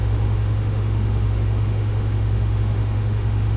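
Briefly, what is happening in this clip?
Steady low hum with a constant whoosh of fan noise from the room's running computers or air conditioning.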